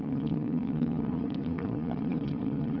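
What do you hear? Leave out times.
Steady road rumble and wind on a road bike's action camera while riding.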